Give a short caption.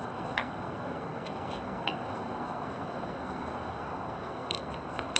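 Small sharp clicks and taps of Yamaha Warrior 350 carburetor parts being handled and fitted together: a couple of faint ones early.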